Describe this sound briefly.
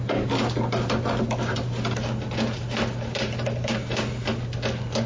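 Phillips screwdriver turning out screws from a range door's sheet-metal panel: a faint run of irregular clicks and ticks as the bit works in the screw heads.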